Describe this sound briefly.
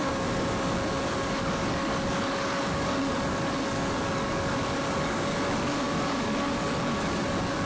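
Electric motor and propeller of a Caipirinha FPV flying wing, heard through its onboard camera: a loud, steady propeller whine holding nearly one pitch, over heavy wind rush.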